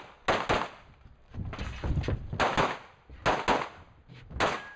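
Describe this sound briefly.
Open-division competition pistol fired in fast strings of pairs.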